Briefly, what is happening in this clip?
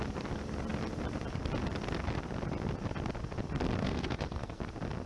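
Heavy wind buffeting on the microphone of a BMW motorcycle-mounted camera at road speed, gusting unevenly, with the motorcycle engine's low steady drone beneath.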